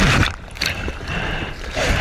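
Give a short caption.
Seawater sloshing and lapping against a surf action camera held at the surface as swells pass.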